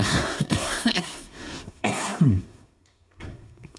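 A man clearing his throat and coughing, in a few loud bursts over the first two and a half seconds.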